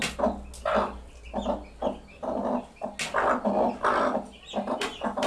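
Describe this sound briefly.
Two broody mother hens clucking over and over in quick, short calls, the calls a hen uses to summon her chicks.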